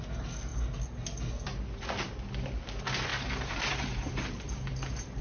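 Pet cockatiels and parakeets moving about on a wire cage: scattered light clicks and rattles of feet and beaks on the wire and plastic toys, with a few short high-pitched sounds near the start and end, over a faint low hum.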